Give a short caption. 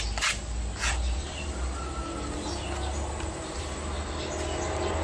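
A hand rubbing and handling the painted airframe of an RC SU-27 model plane.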